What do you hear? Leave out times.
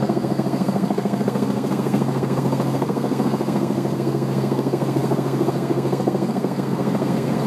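Helicopter's engine and rotor, heard from inside the cabin: a steady drone with a fast, even blade beat, running at landing-approach power.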